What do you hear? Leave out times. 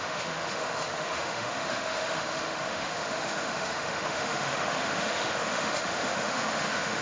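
Deutz-Fahr 6155 tractor's diesel engine running steadily under load as it pulls a power harrow through the soil.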